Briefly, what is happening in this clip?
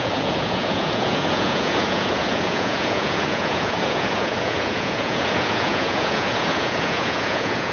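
Whitewater rapids of a fast mountain river rushing over rocks.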